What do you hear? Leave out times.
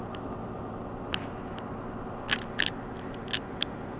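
Mercedes-Benz Citaro C2 city bus idling at a standstill, a steady engine hum.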